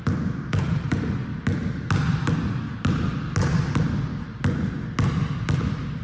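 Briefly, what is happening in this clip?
Basketball dribbled hard on a gym floor in a pound, between-the-legs and crossover drill.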